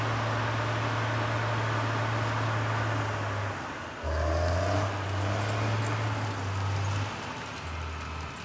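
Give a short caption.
Caterpillar 535C grapple skidder's diesel engine working under load as it drags logs, its pitch shifting up and down with the throttle and rising in several revs.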